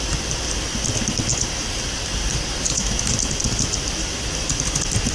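Computer keyboard typing in quick bursts of keystrokes, with short pauses between the bursts.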